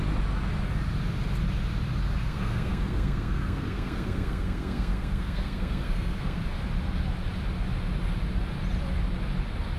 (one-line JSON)
{"title": "士校大池, Zhongli Dist., Taoyuan City - Big pool", "date": "2017-11-29 08:46:00", "description": "in the Big pool, Traffic sound, Birds singing, Binaural recordings, Sony PCM D100+ Soundman OKM II", "latitude": "24.94", "longitude": "121.26", "altitude": "163", "timezone": "Asia/Taipei"}